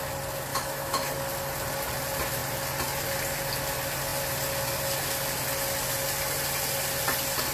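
Asparagus and salmon fillets frying in two pans on a gas stove: a steady sizzle, with a steady low hum underneath and a few faint clicks.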